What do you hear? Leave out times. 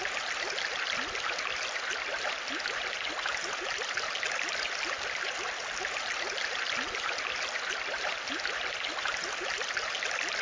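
Saltwater aquarium's water circulation running: a steady trickling, bubbling rush of water with a dense crackle of small bubbles.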